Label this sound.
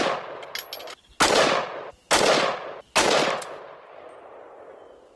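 rifle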